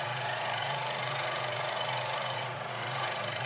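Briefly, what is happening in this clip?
Scroll saw running, its reciprocating blade cutting through a thin piece of wood with a fast, even chatter.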